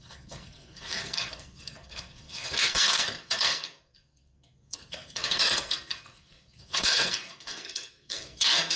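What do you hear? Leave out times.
Hand tools and steel bicycle parts clinking and knocking against each other as an old rusted bicycle is taken apart.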